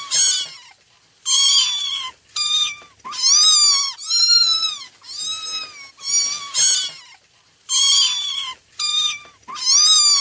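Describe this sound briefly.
Kittens meowing again and again.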